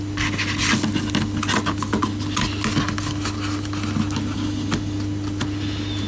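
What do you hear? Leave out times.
Scattered light plastic clicks and short scrapes as a netbook keyboard is worked and pressed back into its frame, a few sharper snaps among them, over a steady low hum.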